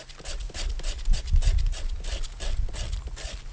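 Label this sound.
firewood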